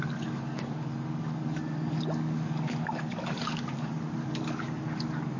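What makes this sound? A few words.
fish feeding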